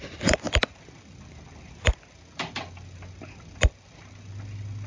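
A few sharp knocks and clicks at uneven spacing: three in the first second, then single ones about two seconds in and near four seconds. A low steady hum comes in near the end.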